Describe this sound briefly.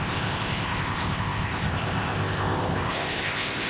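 Saturn V rocket launch roar played back over a theater's sound system, loud and steady throughout.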